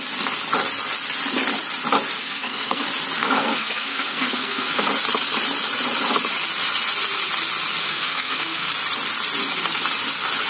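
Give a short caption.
Chopped yardlong beans and potato pieces sizzling in hot oil with browned onions in a kadhai, a steady frying sizzle.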